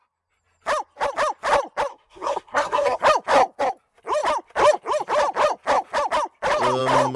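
Many small dogs yapping and barking. Two yaps come at the start, then after a short gap the barks pile up quickly and overlap, with a longer, lower call near the end.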